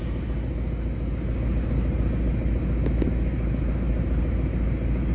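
Distant off-road vehicle engine rumbling as it drives up a dusty dirt track, a steady low rumble that grows slightly louder.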